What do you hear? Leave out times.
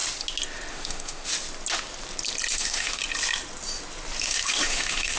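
Pomegranate dye bath dripping and splashing back into an enamel pot as a wet skein of yarn is lifted out and squeezed over it, in many irregular drips.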